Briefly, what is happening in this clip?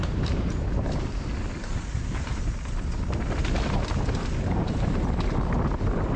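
Mountain bike descending a trail at speed, heard through a GoPro: wind buffeting the microphone over the hum of tyres on dirt, with small knocks and rattles from the bumps.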